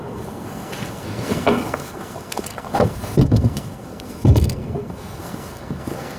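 Collapsed Hailo Profiline T400 aluminium telescopic ladder being loaded into a car boot: a scatter of knocks and thuds as it is set down, the loudest a little past halfway.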